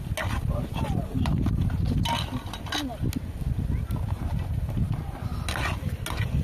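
A metal ladle stirring and knocking in a pan of eggs cooking over a wood fire: scattered sharp clicks over a low, uneven rumble, with faint voices.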